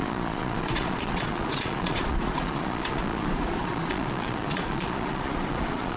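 Computer keyboard keys clicking in an irregular run of quick taps, which stop a second or so before the end.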